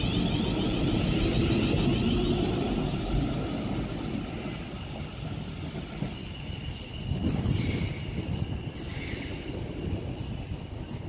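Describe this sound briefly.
A Class 450 Desiro electric multiple unit accelerating away from the platform.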